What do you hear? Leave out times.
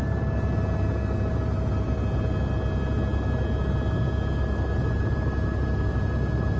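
Helicopter engine and rotor running steadily, heard from inside the cabin: a heavy low rumble with a steady turbine whine over it.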